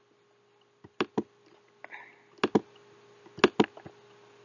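Sharp clicks from working a computer, coming in three quick pairs about a second apart.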